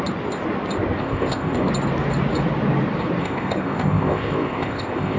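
Metal knitting needles and wool being worked, giving faint quick ticks and rustling over a steady low background hum.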